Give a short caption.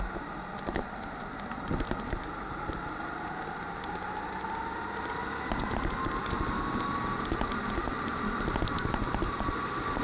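Onboard sound of a rental kart at racing speed. Its motor pitch rises and falls through the corners, with frequent sharp clicks and knocks from the kart as it runs.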